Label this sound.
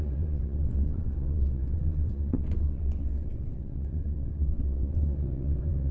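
car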